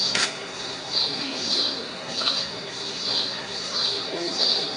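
High-pitched chirping repeating steadily, about two chirps a second, with a single sharp click about half a second in and a few faint, low held notes underneath.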